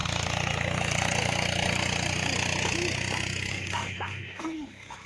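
A steady low engine drone with a hiss over it, dropping away about four seconds in, with a few short calls from voices near the end.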